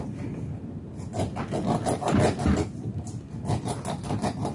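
Small kitchen knife sawing through the fins of a whole raw catfish: faint, crisp scratching clicks in two short runs.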